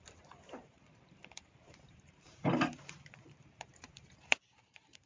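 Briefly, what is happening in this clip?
Scattered faint clicks and taps as small squid are handled and turned over a glowing coconut-shell fire.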